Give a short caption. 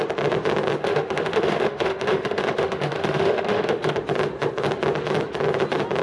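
Fireworks finale barrage: aerial shells bursting in rapid, continuous succession, the bangs overlapping with no pause.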